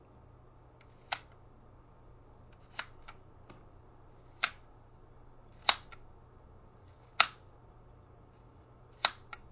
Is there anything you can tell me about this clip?
Sound effects > Objects / House appliances
A vacuum cleaner clicking and sliding from low carpet to plush carpet.